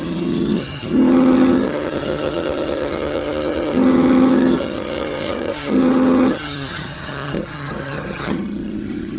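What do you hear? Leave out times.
Small motorcycle engine running at held throttle through a long wheelie, its pitch wavering slightly, with a low rumble of wind and road noise.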